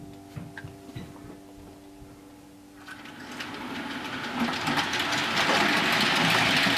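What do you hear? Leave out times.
OO-gauge model train, a Bachmann Class 42 Warship diesel with coaches, running along the track: a rushing rumble of wheels full of fast little clicks over rail joints.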